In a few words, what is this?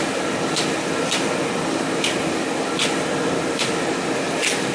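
clicks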